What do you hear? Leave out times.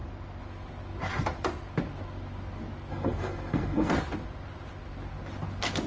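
Hands working inside a pickup's door shell: scattered short rustles, clicks and knocks as the clear plastic vapor barrier is pushed aside and parts are handled.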